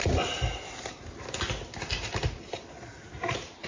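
Uno cards being handled and played onto a countertop: a sharp click just after the start, then a scatter of light taps and clicks.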